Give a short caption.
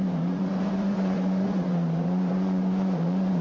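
Yamaha GP1800R SVHO jet ski's supercharged four-stroke engine running at steady cruising speed, its pitch dipping and rising a little as the throttle changes.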